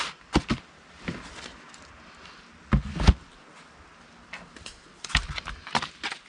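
A grey sheet swishing as it is spread over a plastic cooler, then a wooden cutting board thudding down onto the lid twice about two and a half seconds in. Near the end, a run of softer knocks and slaps as fish are laid on the board.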